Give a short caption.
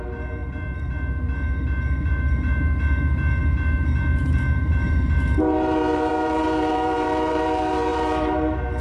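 GE Dash 9 diesel locomotive sounding its multi-note air horn in four blasts as it approaches, the last one held longest, over a low engine rumble.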